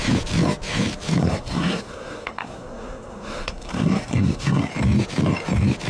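A hand-held stone rubbed back and forth over the top of a cut stone block, smoothing its face. It makes a rhythmic rasping scrape at about three strokes a second, breaks off for a second or two midway with a couple of sharp clicks, then starts again.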